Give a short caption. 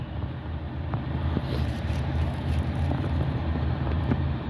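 Class 143 Pacer diesel multiple unit's engine running with a steady low drone.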